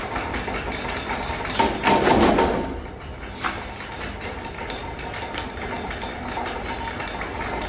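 Flywheel-driven mechanical power press running steadily, with one loud stroke about two seconds in and a shorter knock about a second after it.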